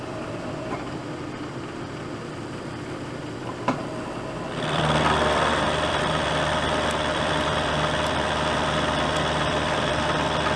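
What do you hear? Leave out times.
Vertical milling machine's end mill cutting metal.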